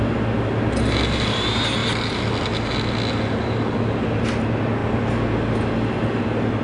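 CNC machine running: a steady motor hum under machining noise, with a higher hiss joining for about two seconds a little over half a second in, and a few sharp clicks.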